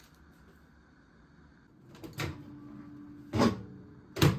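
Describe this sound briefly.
Plastic bento packaging being handled and opened: crinkling and tearing of plastic film with scattered sharp clicks.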